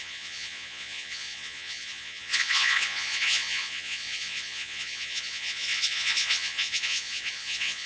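Felt-tip pen nib scratching and tapping on paper. It is faint at first, then from about two seconds in comes a flurry of quick, scratchy strokes and small taps as the outline is drawn.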